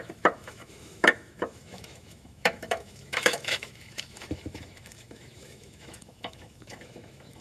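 Irregular metal clicks and clinks of a wrench working the air-line fitting loose from the top of a semi truck's rubber suspension air bag. The loudest clatter comes in a cluster about three and a half seconds in, with fainter taps after.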